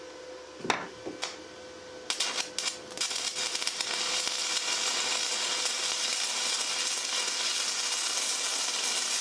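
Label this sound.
arc welder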